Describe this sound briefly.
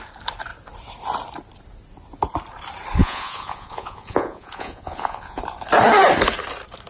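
Hands handling and squeezing a ribbed red toy: a few short crinkly rustles and scrapes.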